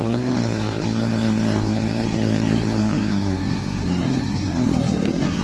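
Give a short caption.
Yamaha Raptor 700R quad's single-cylinder four-stroke engine revving up and down under throttle as it is ridden and drifted through snow.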